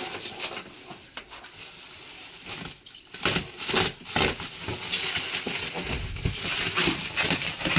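Parcel packaging being cut open and pulled apart: irregular crinkling, rustling and tearing, with scattered clicks, busier from about two and a half seconds in.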